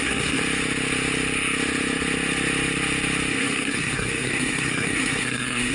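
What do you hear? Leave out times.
Honda CRF250M single-cylinder engine running at cruising speed under loud wind rush on the helmet.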